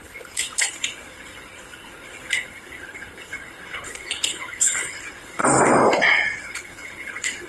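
Small metallic clinks and taps of screws and a screwdriver against a metal mounting plate as screws are fitted, with one louder knock and rub about five and a half seconds in.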